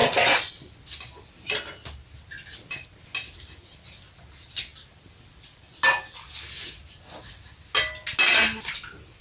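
Metal ladles clanking against a metal cooking pot and bowls as broth is ladled out, a few separate clatters with brief ringing, the loudest just after seven and a half seconds in.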